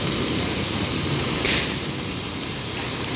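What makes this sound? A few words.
workshop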